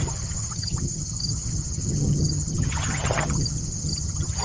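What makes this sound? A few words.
water lapping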